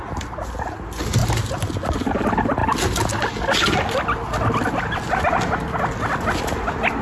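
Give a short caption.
Guinea pigs scurrying and rustling through hay and fleece bedding, with many small scratchy clicks and soft squeaking.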